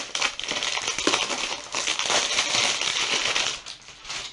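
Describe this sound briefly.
Plastic film being torn and crumpled off a perfume box.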